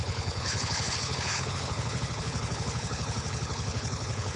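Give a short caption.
Two-wheel power tiller's single-cylinder diesel engine chugging steadily with an even, rapid beat, working hard under load as the tiller is driven through deep mud.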